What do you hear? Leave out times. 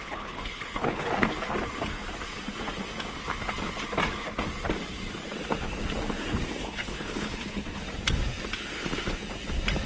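Mountain bike riding down a dirt singletrack: tyres on dirt with frequent rattles and knocks from the bike over bumps, and a low wind rumble on the microphone.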